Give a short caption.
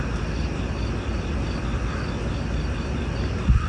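Night-time outdoor ambience: steady rain hiss with insects chirping in an even, repeating pulse.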